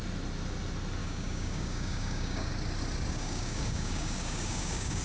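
Steady low mechanical hum, like an idling engine or running machinery, with a few soft low bumps in the second half.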